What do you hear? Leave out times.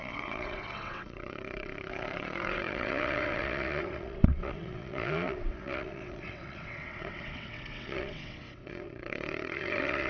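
Motocross bike engine heard from onboard, revving hard: the pitch repeatedly climbs and drops as the throttle opens and shuts through the gears.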